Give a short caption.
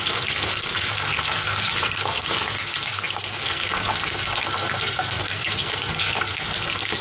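Hot oil sizzling and crackling steadily as squares of chicken-topped bread deep-fry in a pot, over a steady low hum.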